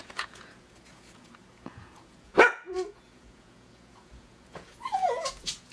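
A dachshund barks once sharply, with a shorter bark right after, then gives a wavering, falling whine a couple of seconds later.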